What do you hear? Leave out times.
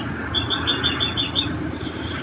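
A songbird singing at night: short phrases of quick, high chirps and trills, each note group repeated several times before it switches to a new one.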